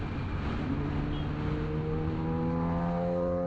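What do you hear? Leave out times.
Kawasaki inline-four motorcycle engine running under way in traffic.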